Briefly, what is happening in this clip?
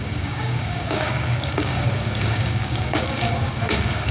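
Water-soaked soya chunks frying in hot ghee in a steel kadhai.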